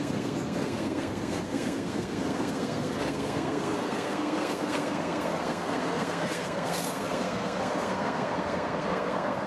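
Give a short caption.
SNCF TGV high-speed trainsets rolling past one after another, the wheels clicking over rail joints and points, with brief high wheel squeals now and then.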